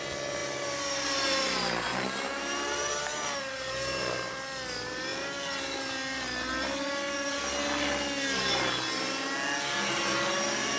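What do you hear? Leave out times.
Align T-Rex 600 Nitro RC helicopter in flight: its nitro glow engine and rotor running at flying speed. The pitch wavers throughout.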